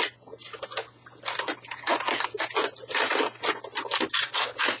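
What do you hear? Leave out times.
Latex 160 modelling balloons squeaking and rubbing against each other as they are twisted and wrapped by hand: many short, irregular squeaks.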